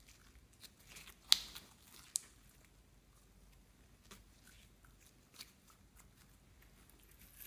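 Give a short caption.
Clear glitter slime being stretched and pulled by hand, giving sticky crackles and scattered sharp pops.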